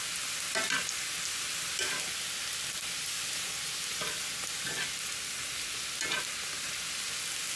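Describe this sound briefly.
Burro banana fries sizzling steadily in hot avocado oil in a cast-iron skillet.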